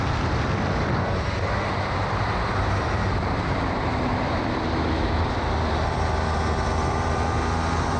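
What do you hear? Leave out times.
Kawasaki Ninja 300's parallel-twin engine running hard on track.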